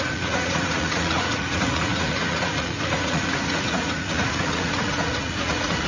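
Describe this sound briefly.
Computerized flat knitting machine running: a dense, rapid clatter of needles and carriage over a steady hum.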